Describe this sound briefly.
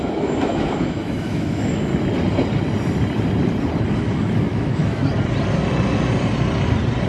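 Passenger train coaches rolling past close by, their wheels clicking rapidly over the rail joints, with a few brief high wheel squeals.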